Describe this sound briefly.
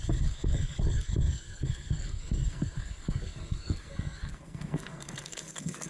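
Spinning reel being cranked to bring in a small speckled trout, with repeated rumbling knocks of handling and wind on the microphone.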